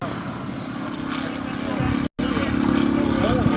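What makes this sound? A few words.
aircraft engine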